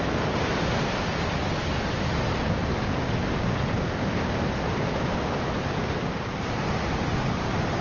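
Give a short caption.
Pacific Ocean surf breaking on a sandy beach: a steady rushing wash that swells and eases as the waves crash and run up the sand.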